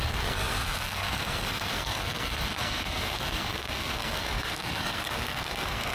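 Steady rain hissing, with scattered drops ticking close to the microphone. A low wind rumble on the microphone eases off in the first second.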